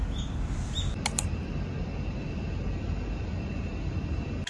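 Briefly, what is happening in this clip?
Low, fluctuating rumble of wind on the microphone.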